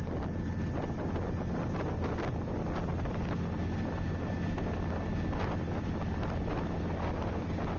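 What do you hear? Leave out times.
Motorboat engine running steadily under way, with water rushing past the hull and wind buffeting the microphone.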